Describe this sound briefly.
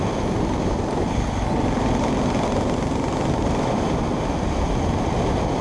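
Heavy wind buffeting the microphone of a fast-moving vehicle on a dirt road. Under it an engine is faintly heard, its pitch rising a few times as it speeds up.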